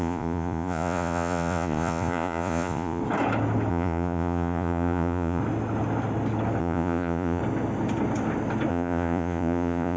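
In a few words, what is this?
drilling rig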